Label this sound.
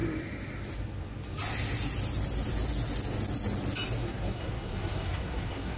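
deep frying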